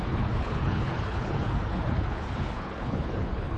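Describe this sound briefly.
City road traffic: cars driving past on a multi-lane avenue, the sound swelling and fading as each passes, over a steady low rumble with wind buffeting the microphone.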